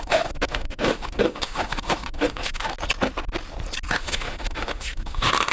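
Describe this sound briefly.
Hard, frost-coated freezer ice being bitten and chewed close to a clip-on microphone: dense, irregular crunching and cracking that goes on almost without a break.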